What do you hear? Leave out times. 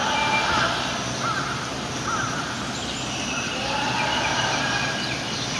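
Water splashing and sloshing as a Malayan tapir moves its head in a pool.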